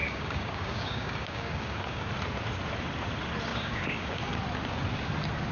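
Steady outdoor background hiss with scattered small ticks, one sharper tick about one and a half seconds in, and a few short, faint high chirps.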